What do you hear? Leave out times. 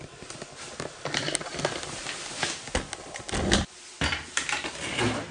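Footsteps and handling knocks on a kitchen floor as an underfloor storage hatch is worked at and opened.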